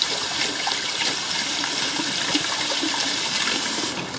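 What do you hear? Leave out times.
Kitchen tap turned on, water running over hands and splashing into the sink.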